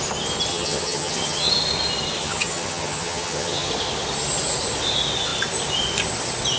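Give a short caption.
Small birds chirping and twittering in short bursts over a low, even background hiss.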